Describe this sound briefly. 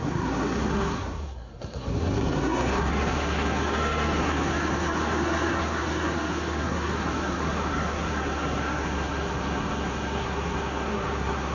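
Go-Devil mud motor idling with a fast ticking run.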